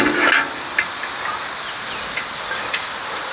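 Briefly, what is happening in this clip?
Light clicks and knocks of a screw and cordless drill being handled against the smoker's sheet-metal control panel as the screw is set.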